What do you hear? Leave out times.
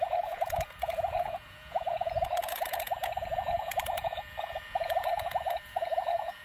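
Frogs croaking in a fast-pulsing chorus, in bursts with short gaps.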